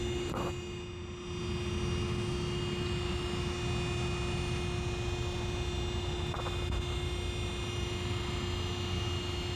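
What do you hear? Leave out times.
Powered one-piece hangar door opening.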